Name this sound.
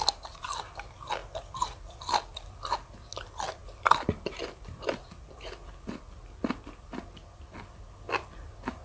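chewing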